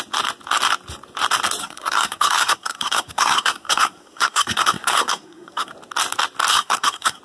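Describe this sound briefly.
A YuXin Little Magic 4x4 M plastic speedcube turned fast during a solve: quick runs of clicking, scraping layer turns with short pauses.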